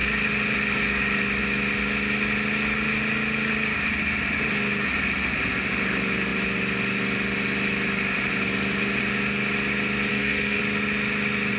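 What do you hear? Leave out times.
Yamaha R1 motorcycle's inline-four engine running at a steady, even pitch as the bike cruises.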